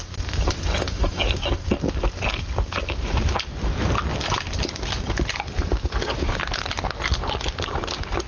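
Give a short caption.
Close-miked chewing of a mouthful of food with wet lip-smacking, a dense run of clicks and smacks.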